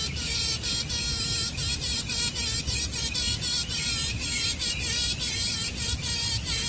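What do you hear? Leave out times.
Honey bee buzzing faintly in rapid, uneven bursts as it struggles, trapped in a spider's silk.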